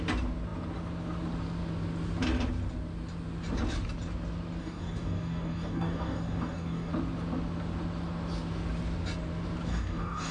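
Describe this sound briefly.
Excavator's diesel engine running steadily under hydraulic load, heard from inside the cab.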